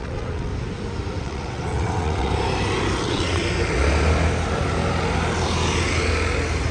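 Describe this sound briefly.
A vehicle passing by.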